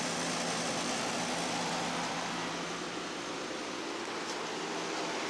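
Home-built heat pump water heater running: a steady low hum from its air-conditioner compressor under the even rush of air from its radiator fan, the hiss softening a little about one and a half seconds in.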